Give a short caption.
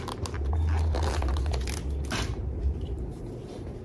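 Handling noise as dried pampas grass is worked into a clear plastic bubble balloon: rustling and crinkling with irregular sharp taps and clicks.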